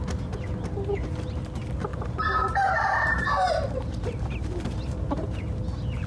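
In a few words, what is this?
rooster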